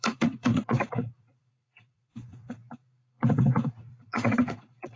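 Computer keyboard keys clicking in two short bursts of typing, one near the start and one from about three seconds in, over a faint low hum.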